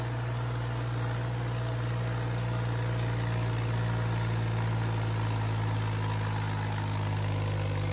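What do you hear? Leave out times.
Massey Ferguson 3060 tractor's diesel engine running with a steady low note.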